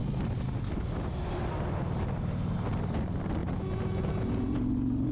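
Harley-Davidson Electra Glide's V-twin engine running steadily on the move, with wind rushing over the microphone. Near the end a lorry's horn sounds, one held note.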